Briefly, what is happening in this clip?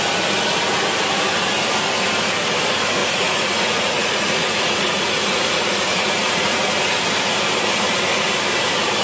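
A handheld gas torch burning with a long open flame: a loud, steady rushing hiss that does not break or change.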